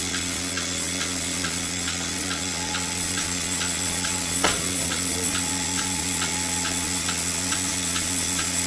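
Portable bucket milking machine running on a cow: a steady motor hum with the pulsator clicking about twice a second, and a single knock about halfway through.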